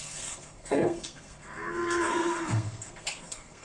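A short knock, then a single drawn-out cow moo that drops low at its end.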